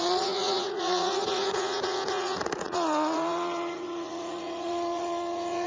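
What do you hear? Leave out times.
A car engine at high revs under full throttle.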